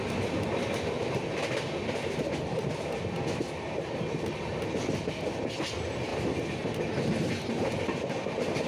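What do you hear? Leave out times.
A moving passenger train heard from inside the carriage, its wheels on the rails making a loud, steady running noise.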